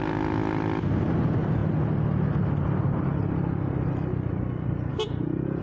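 Motorcycle engine and power-pipe exhaust running under way, with wind rushing past. The engine note eases off about a second in and picks up again near the end, and there is one sharp click shortly before the end.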